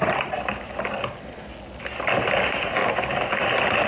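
Paper napkin being handled: a few scattered crinkles at first, then dense, steady crinkling and rustling for the last couple of seconds.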